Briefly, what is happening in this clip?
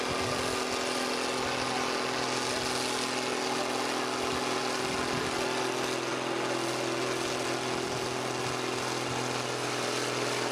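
Diesel engines of two International Harvester tractors, an IHC 1255 XL and an IHC 1455 XLA hitched in tandem, running hard under load as they drag a tractor-pull sled. A steady drone, its pitch holding.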